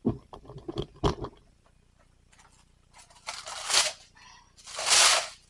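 Glad Press'n Seal plastic wrap being handled and pulled off its roll: a few knocks and rattles from the box about half a second in, then two crackling pulls of the film, the second one the loudest.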